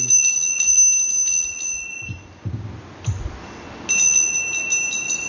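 Puja hand bell rung rapidly and continuously, a bright, steady ringing made of quick strokes, marking the incense-and-lamp offering of the worship. It stops about two seconds in, and a second spell of ringing starts about four seconds in.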